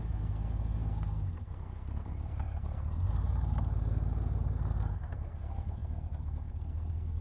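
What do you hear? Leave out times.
The motorhome's 440 V8 with a Thermo-Quad carburetor running.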